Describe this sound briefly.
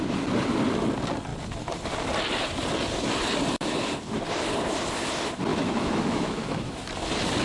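Wind rushing over the microphone and snowboard edges scraping and hissing over packed snow while riding down a slope, swelling and easing with each turn.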